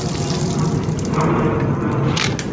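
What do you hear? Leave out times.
Ice water poured from a plastic tub over a man's head, splashing onto him and the ground.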